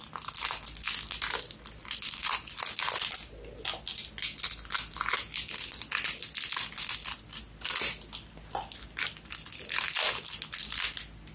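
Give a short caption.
Thin plastic wrappers crinkling and tearing as small wrapped items are unwrapped by hand, in irregular short crackly bursts with brief pauses between them.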